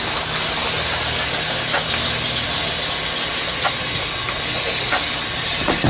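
Small electric radio-controlled cars running across grass: a steady whirring hiss from their motors with scattered light clicks and rattles.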